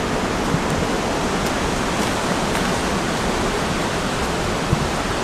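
Steady, even outdoor hiss with a few faint clicks.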